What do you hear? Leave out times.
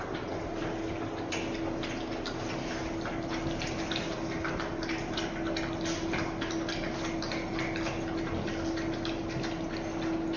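Bucovina Shepherd puppies eating soaked food from a plastic tray: a continuous patter of irregular wet smacking and lapping clicks. A faint steady hum runs underneath.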